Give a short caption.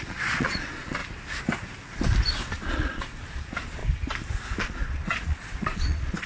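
Footsteps walking along a concrete path: a steady, irregular run of light knocks and scuffs.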